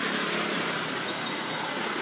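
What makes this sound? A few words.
vehicle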